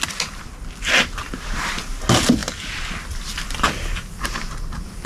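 Plastic packaging crinkling and rustling as a new BMW crankshaft hub is unwrapped by hand, with a few light clicks of parts being handled; the loudest rustle comes about two and a half seconds in.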